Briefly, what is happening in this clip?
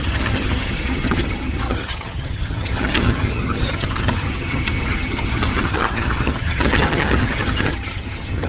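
Transition Patrol mountain bike rolling fast down a dry, loose dirt trail: a steady rush of tyre and wind noise with frequent clicks, knocks and rattles from the bike over the bumps.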